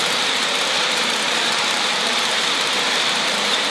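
G scale model freight train of tank cars running past on a curve of track: a steady rolling noise of wheels on rail and the locomotive motors.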